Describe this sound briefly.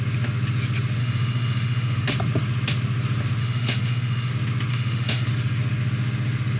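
A steady low hum runs throughout, under five sharp plastic clicks and taps from handling a Comlock prop replica.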